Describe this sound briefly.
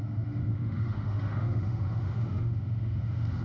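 Motor vehicle engine and road noise: a steady low engine drone.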